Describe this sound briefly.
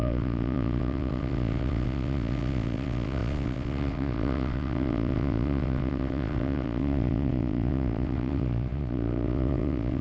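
ATV (quad bike) engine running steadily while being ridden along a trail, heard up close from the rider's seat.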